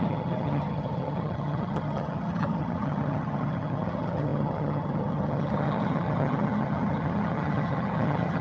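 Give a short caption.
Truck engine running at low speed with a steady low hum and road noise, heard from inside the cab.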